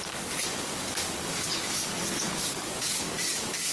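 Linseed oil being rubbed onto the wooden spokes of a Model T wheel: a series of short, scratchy rubbing strokes, strongest near the end, with a sharp click at the very start.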